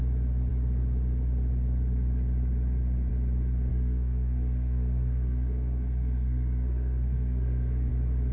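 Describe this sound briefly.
Steady, loud drone of a turboprop airliner's engines and propellers heard inside the passenger cabin in cruise, a deep even hum that does not change.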